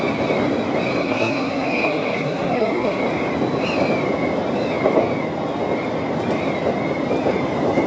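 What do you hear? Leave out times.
Chichibu Railway 1000 series electric train, a former JNR 101 series, running at speed heard from the front cab: a steady rumble of wheels on the rails with a wavering high-pitched whine above it.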